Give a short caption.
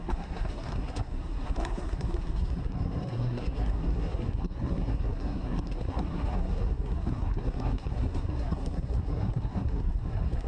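Heavy wind buffeting on the microphone as a Trek Fuel EX 8 full-suspension mountain bike descends at speed, with continual rattles, chain slap and knocks from the bike and its tyres rolling over loose stones and rock.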